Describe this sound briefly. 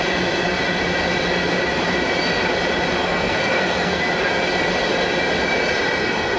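Open-top hopper cars of a unit rock train rolling past.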